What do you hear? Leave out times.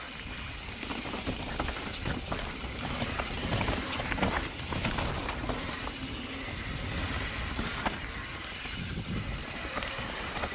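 Mountain bike riding fast down a dirt forest trail: wind buffets the microphone over a steady rush of tyres on dirt, with frequent knocks and rattles as the bike goes over bumps.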